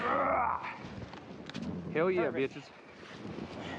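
Ski-Doo Summit snowmobile stuck in deep powder, its engine running under throttle as the rider works it free, with a loud burst in the first second. A short vocal shout or grunt comes about two seconds in.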